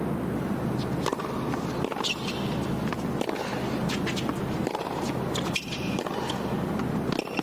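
Tennis rally on a hard court: a ball struck by the rackets with sharp pops about every second and a half, starting with the serve about one and a half seconds in, and fainter ticks of the ball bouncing between the hits.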